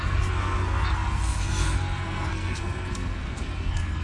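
Steady low outdoor background rumble, with a few faint clicks.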